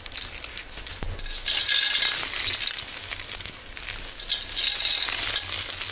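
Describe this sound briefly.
Gym chalk crushed and crumbled between fingers: a dense, continuous crunching crackle.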